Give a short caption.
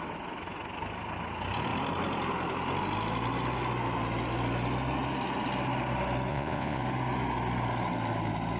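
TAFE tractor's diesel engine running steadily under load, working a rotavator through wet paddy mud.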